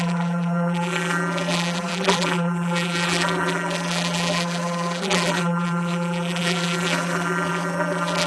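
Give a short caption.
Rally car's engine heard from inside the cabin, running flat out at high revs.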